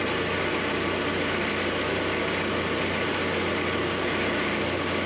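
Heavy diesel engine idling steadily, with an even low drone.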